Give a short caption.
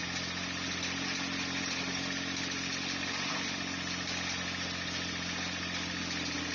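Mitsubishi MM30 mini excavator's diesel engine running steadily as the machine works, its pitch shifting slightly a few times, with scattered sharp clanks.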